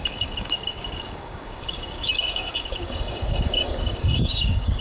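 Small falconry bells on a flying hawk jingling with a thin, high ring that comes and goes, with a few low thumps near the end.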